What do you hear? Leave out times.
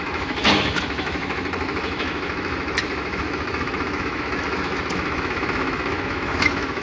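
Tractor diesel engine running steadily with a knocking rumble while its rear-mounted scoop bucket is worked.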